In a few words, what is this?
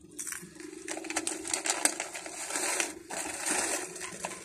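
chip bag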